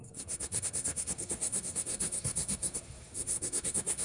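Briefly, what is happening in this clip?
Small pocket-knife saw blade sawing through a dead Myoporum laetum (mousehole tree) branch.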